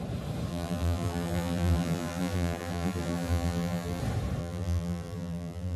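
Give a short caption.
Ocean surf breaking and washing over lava boulders.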